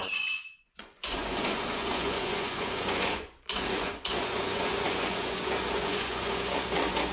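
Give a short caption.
A spoon clinks against a glass.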